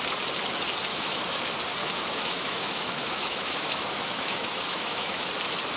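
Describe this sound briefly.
Steady rain falling, an even wash of sound with a few faint, sharper drop ticks scattered through it.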